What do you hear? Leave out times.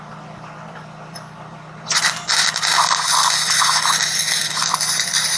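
Arc welding steel channel legs onto a steel tank.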